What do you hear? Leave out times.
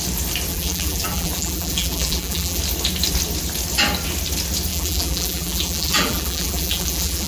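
Dredged porgy fillet frying in hot oil in a stainless skillet: a steady sizzle that comes up as the fish is laid in, with scattered pops and crackles.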